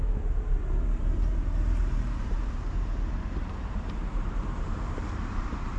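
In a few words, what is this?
road traffic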